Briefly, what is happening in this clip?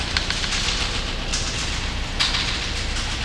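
Computer keyboard being typed on: irregular runs of key clicks over a steady low hum.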